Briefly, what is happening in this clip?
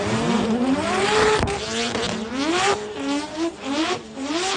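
Two drift cars in a tandem run, engines revving hard with the pitch sweeping up and down again and again, over tyre squeal as the rear tyres spin and smoke.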